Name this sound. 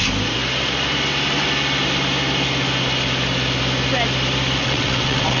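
car engine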